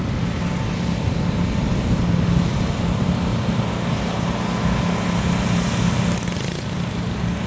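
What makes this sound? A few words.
lawn mower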